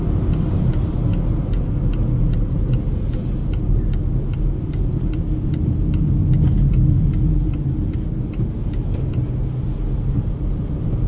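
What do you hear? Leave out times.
Cabin sound of a Volvo XC40 B3 driving on a wet road: a steady low rumble of engine and tyres.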